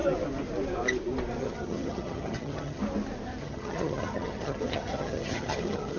berlin, maybachufer: wochenmarkt - the city, the country & me: market day
windy spring day, a walk around the market
the city, the country & me: april 12, 2011
Berlin, Germany